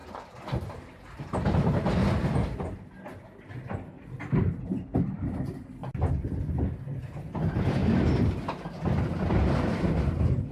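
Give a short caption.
String pinsetter of a nine-pin bowling alley at work: pins clattering and knocking on the pin deck as the machine's cords haul them up and set them back down, with mechanical running and clunks from the winch mechanism. It comes in several louder spells.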